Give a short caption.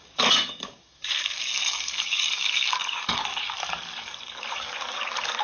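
Hands washing soaked chickpeas in a bowl of water: splashing and sloshing with a few sharp clanks.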